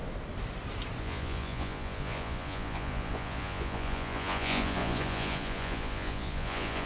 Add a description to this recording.
A walk around the "Münster" in Schwäbisch Gmünd, which is a big church.